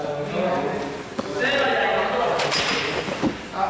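Voices of a group of young men talking in a large, echoing sports hall, with a sharp click about one and a half seconds in and another near the middle.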